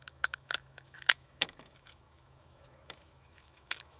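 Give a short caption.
Shell of an unhatched duck egg being cracked and picked off by fingers: a scatter of small, sharp cracks and clicks.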